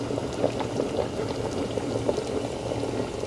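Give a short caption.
Pot of thick Jamaican chicken soup boiling on the stove: a steady run of small bubbling pops and plops.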